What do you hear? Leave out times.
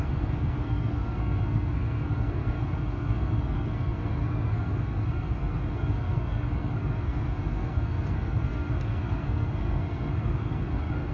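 Cabin noise of a Boeing 747-400 taxiing, heard from a window seat over the wing: a steady low rumble from its four turbofan engines at taxi power, with a steady hum.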